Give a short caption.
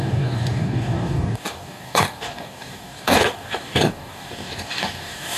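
A door opened by its knob.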